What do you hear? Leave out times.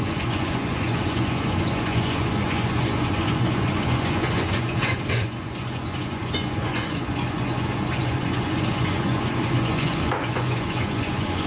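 A pot cooking on the stove, heard as a steady hiss of steam or boiling with a low hum underneath. Four light knocks or clinks are spread through it.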